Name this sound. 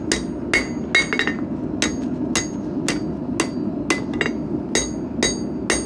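anvil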